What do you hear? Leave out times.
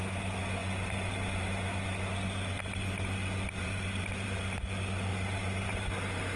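Jump plane's engines droning steadily inside the cabin.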